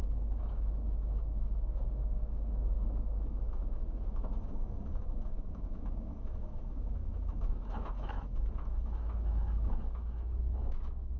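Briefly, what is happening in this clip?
Regional coach under way, heard from the driver's seat: a steady low engine and road drone, with scattered small rattles and clicks throughout.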